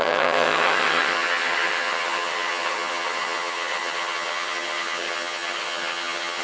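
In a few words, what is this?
train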